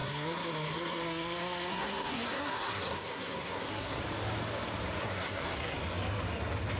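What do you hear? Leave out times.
Turbocharged diesel pulling tractor running flat out against the sled.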